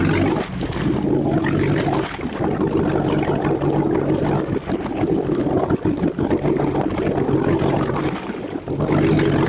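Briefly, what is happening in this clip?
A boat's motor running, with water sloshing.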